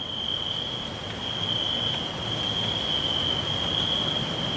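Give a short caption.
An insect calling with one steady, high-pitched trill, over a low, even background noise that slowly grows louder.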